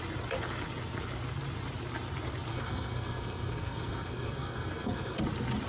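Beef bulgogi sauce simmering and bubbling in a wide pan, over a steady low hum. A wooden spoon knocks and scrapes against the pan a few times, once early and several times near the end as the mixture is spread out. The simmering sound cuts off abruptly about five and a half seconds in.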